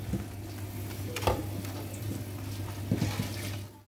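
Cling-film-covered foam trays being handled: a few light clicks and taps, the sharpest about one and a half seconds in, over a steady low hum that cuts off suddenly near the end.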